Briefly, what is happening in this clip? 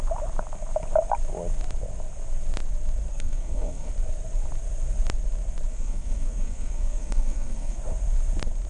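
Stream water heard through an underwater microphone.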